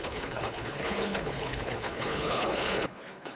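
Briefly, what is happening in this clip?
Rally car engine running hard on a gravel stage, its pitch rising and falling with throttle and gear changes, over the crunch of gravel and stones clicking against the car.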